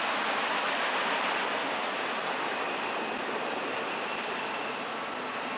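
Freight train autorack cars rolling past at steady speed: a continuous rush of steel wheels on rail, slightly louder in the first two seconds, with a faint thin wheel whine joining around the middle.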